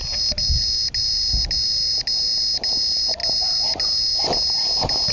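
A crashed FPV racing quadcopter's lost-model buzzer sounding a high, steady beep broken by a short gap about every half second. From about four seconds in, footsteps and rustling in the dry straw come near as the pilot reaches the drone and picks it up.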